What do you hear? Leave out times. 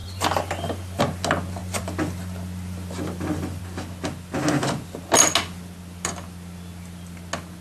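Screwdriver and small metal hardware being handled while fitting hardware at a canoe's wooden deck plate: irregular clicks and knocks coming in short clusters, over a steady low hum.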